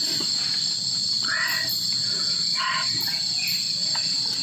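Steady high-pitched insect chorus, with two short, soft noises about a second and a half and three seconds in.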